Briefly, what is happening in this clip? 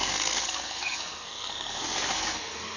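MAN 8x8 trial truck's diesel engine running under load as the truck climbs and crawls over a steep sand mound, with many short, sharp hisses and knocks scattered throughout.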